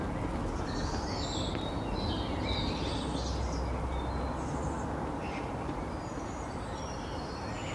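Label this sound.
bird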